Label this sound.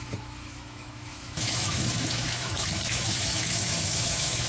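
kitchen faucet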